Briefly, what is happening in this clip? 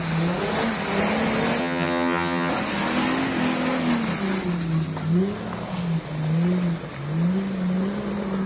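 Off-road 4x4 engines revving up and down under load as the vehicles push through mud and over rocky ground. The clip has several cuts.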